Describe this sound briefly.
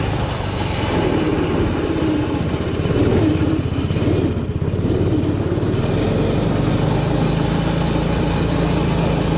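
Arctic Cat 120 youth snowmobile engine running under way.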